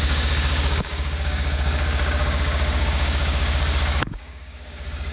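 Kawasaki Ninja sport bike's engine idling steadily with an even low pulse; the sound drops and goes muffled for about a second, four seconds in.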